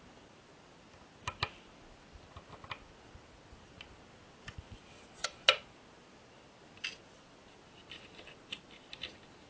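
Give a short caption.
Small metal parts of an all-metal radial engine model kit clicking and tapping as the cylinder head's valve springs, caps and rocker arm are fitted by hand. The clicks come irregularly, a few at a time.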